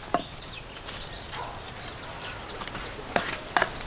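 A few scattered sharp knocks of a wooden club breaking lumps of charcoal, to be loaded into a clay charcoal stove.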